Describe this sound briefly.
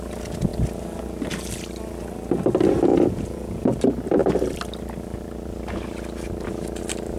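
Small fishing boat's engine running at a steady idle.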